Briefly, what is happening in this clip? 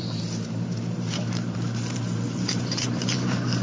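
A small hand tool scraping and digging into wet mud.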